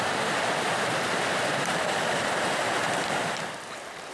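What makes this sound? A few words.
stream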